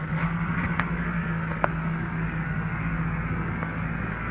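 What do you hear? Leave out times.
Tractor diesel engine running steadily under load while pulling a reversible mouldboard plough through the soil.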